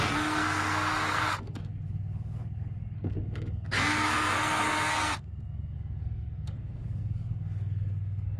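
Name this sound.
cordless drill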